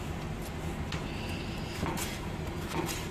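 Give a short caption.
Kitchen knife cutting raw peeled potato into thick strips.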